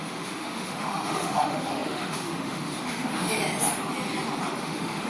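Steady background noise of a computer classroom, with faint, indistinct voices under it.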